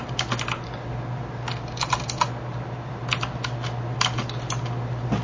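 Computer keyboard typing in short bursts of keystrokes with pauses between them, over a steady low hum.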